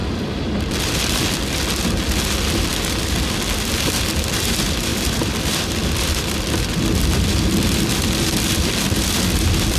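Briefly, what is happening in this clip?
Heavy rain pelting a car's roof and windshield, heard inside the moving car over a steady low rumble of the road.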